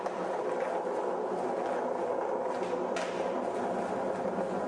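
Skateboard wheels rolling steadily over a concrete parking-garage floor, with one sharp click just after the start.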